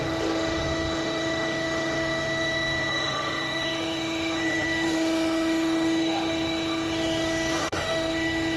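Multi-spindle CNC wood router running and carving a board, its spindles giving a steady whine over the hiss of the cut. There is a brief break in the sound about eight seconds in.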